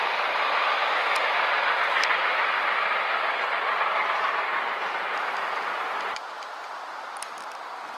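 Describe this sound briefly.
Passenger coaches of a steam-hauled train running by at speed: a steady rush of wheels on rail with a few sharp clicks.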